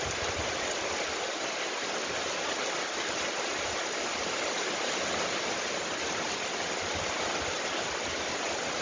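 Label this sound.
rain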